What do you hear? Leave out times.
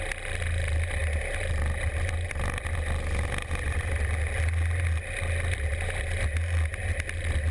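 Norton 750 Commando's parallel-twin engine idling with the bike standing still, loud and close, its level wavering unevenly.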